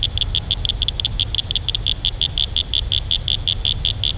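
A frog calling: a steady high-pitched trill of rapid, evenly spaced clicks, about nine a second.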